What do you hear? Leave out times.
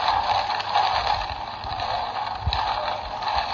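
Steady noise of heavy rain and wet tyres on the road, heard from inside a car on a flooded highway.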